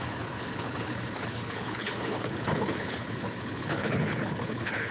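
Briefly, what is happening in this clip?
Automated side-loader garbage truck working its hydraulic arm to lift and empty a trash cart.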